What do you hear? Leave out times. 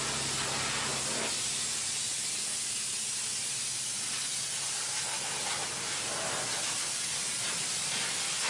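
Compressed air blowing from an air-hose nozzle, a loud steady hiss, as it blasts chaff and seed out of a combine harvester's grain auger troughs, concave and threshing cylinder during a cleanout.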